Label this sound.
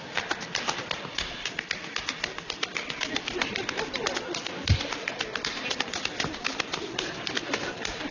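clicking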